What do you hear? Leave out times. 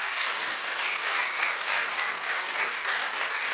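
Audience applauding steadily, a dense even clapping.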